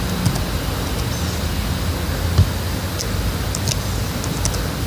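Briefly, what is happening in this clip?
Laptop keyboard keys tapped slowly one at a time, about a dozen scattered clicks, as a terminal command is typed. Under them is a steady low background hum.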